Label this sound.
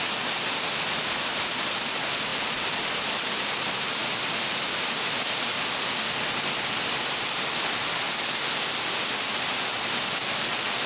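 rain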